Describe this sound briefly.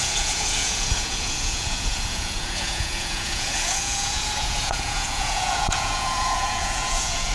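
Radio-controlled model speedboat running at speed, a high motor whine with spray hiss that swells and fades as the boat passes.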